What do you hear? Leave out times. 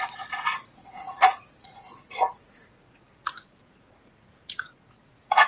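Someone eating: chewing, with irregular short clicks and scrapes of a utensil against dishware.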